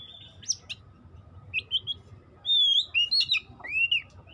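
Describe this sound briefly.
A young Oriental magpie-robin singing.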